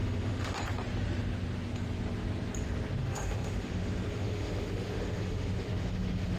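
Metal hand tools clinking: a ratchet and socket handled on the engine's bolts, with a quick cluster of clicks about half a second in and a few single ringing clinks later. A steady low hum lies under it.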